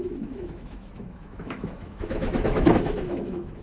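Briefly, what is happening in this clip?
A flock of domestic pigeons cooing continuously, with several short, louder noises of wings flapping among them.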